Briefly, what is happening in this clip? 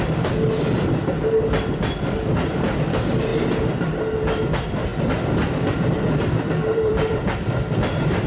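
Level-crossing warning bell ringing in a steady tone.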